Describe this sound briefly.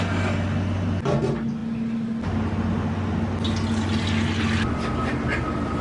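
Kitchen background.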